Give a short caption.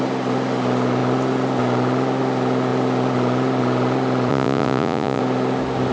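Diesel engine of a John Deere 1710 forwarder running steadily at low revs, its pitch wavering slightly as it works.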